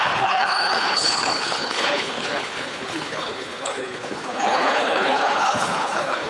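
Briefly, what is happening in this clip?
Futsal match play in an echoing sports hall: players shouting and calling to each other, with the ball being kicked and bouncing on the wooden floor.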